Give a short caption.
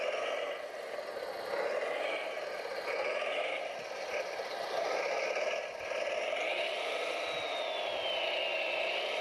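Model Volvo L250G wheel loader's electric motors whining as it pushes its bucket into a rock pile through mud, the whine gliding down and back up in pitch several times as the motors change speed.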